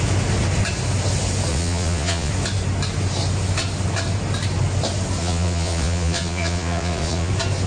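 Metal wok spatula tapping and scraping against a steel wok as noodles are stir-fried, in sharp irregular clinks about two a second from about half a second in, over a steady low hum.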